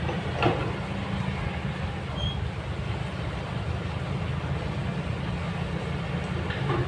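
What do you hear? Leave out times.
Kobelco long-reach excavator's diesel engine running steadily under load.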